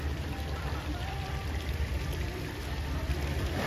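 Steady splashing and trickling of water circulating through live-seafood display tanks, with a low hum underneath.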